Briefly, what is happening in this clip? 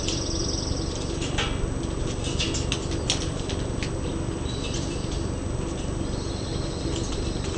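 Acorn woodpecker's bill tapping at a wire-mesh seed feeder in short clusters of sharp clicks.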